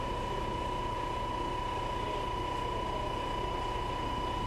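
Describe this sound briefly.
Diesel railcar idling at a platform, a steady low engine rumble. A steady high-pitched tone sounds over it.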